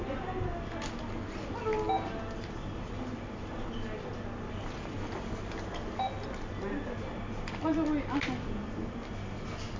Court-St.-Étienne, Belgique - At the supermarket
At the local supermarket, called intermarché. Entering the supermarket, cutting a huge bread and three persons paying at the cashier.